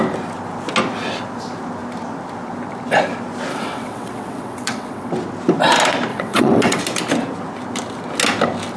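Ratchet wrench turning a 24 mm deep socket to loosen an oil pressure switch: a few separate clicks and knocks, then a louder clatter and a quick run of ratchet clicks about six and a half seconds in.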